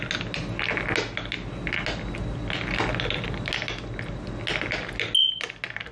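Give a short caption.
Metal spoon stirring and scraping through fruit ice in a cut-glass dessert goblet, with rapid repeated clinks against the glass.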